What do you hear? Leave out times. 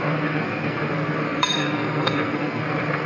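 Steady running hum of a horizontal milling machine, with sharp metallic clinks of a wrench on the cutter arbor and nut.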